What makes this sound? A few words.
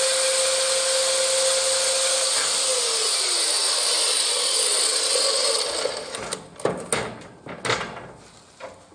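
bandsaw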